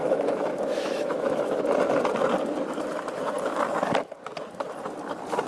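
Skateboard wheels rolling steadily over asphalt, a continuous gritty rumble. About four seconds in there is a sharp knock, and the rolling goes on a little quieter.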